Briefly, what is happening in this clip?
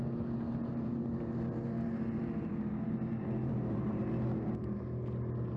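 Offshore powerboats' V8 inboard engines running hard at speed as the boats pass, one after another. The exhaust note is loud and steady, and its pitch shifts from boat to boat.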